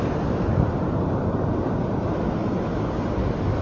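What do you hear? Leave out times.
Ocean surf breaking and washing up a beach: a steady rush that swells louder a few times as waves come in.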